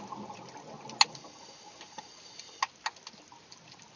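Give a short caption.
Underwater ambience.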